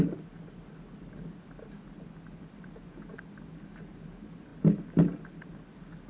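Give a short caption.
Loud, sharp knocks and bumps carried through a small sailing dinghy's hull as it goes down a slipway into the water.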